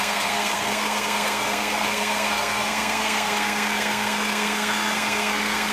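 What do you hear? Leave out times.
Countertop blender motor running steadily at full speed, blending a liquid drink, with a constant hum.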